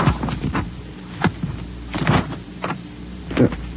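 Paper rustling in several short bursts as the pages of a manual are leafed through, over a steady low hum.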